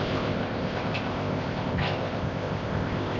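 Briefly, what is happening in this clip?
Freight train passing close by, a loud steady rumble of rolling cars with a few sharp metallic clanks.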